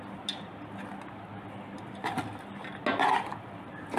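A metal spoon scraping and knocking against a pot while cooked rice is fluffed and turned. There are a few separate knocks, the sharpest just after three seconds and the loudest near the end, over a low steady hum.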